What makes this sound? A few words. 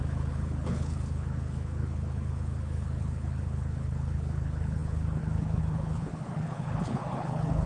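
car engine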